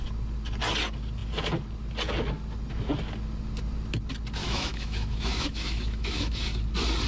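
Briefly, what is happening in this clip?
Ice scraper scraping frost and ice off a pickup's windshield glass, heard from inside the cab: a run of irregular rasping strokes over a steady low hum.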